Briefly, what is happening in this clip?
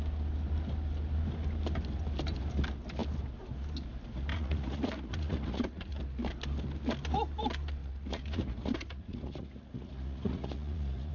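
Mitsubishi Pajero Junior's small four-cylinder engine running with a steady low drone in low-range four-wheel drive over a rough track.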